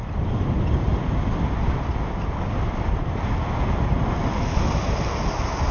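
Wind buffeting the microphone of a camera on a moving bicycle: a steady rumbling rush that grows louder about half a second in.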